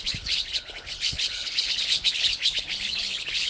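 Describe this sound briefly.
Many small birds chirping densely and without a break, with a low rumble underneath.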